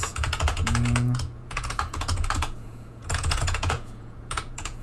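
Fast typing on a computer keyboard, keystrokes clicking in several quick runs with short pauses between them.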